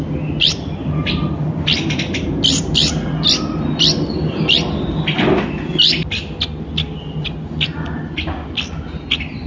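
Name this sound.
bulbul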